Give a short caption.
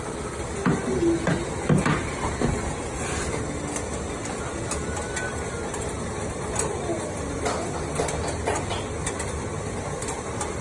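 Pot of water heating on a stove just short of the boil, a faint steady hiss.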